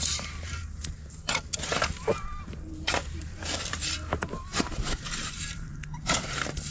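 Shovel blade chopping and scraping into hard, stony dirt: a series of irregular sharp strikes about once a second as the ground is dug.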